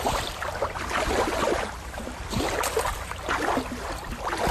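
Shallow water lapping and trickling over rocks, with many small, irregular splashes.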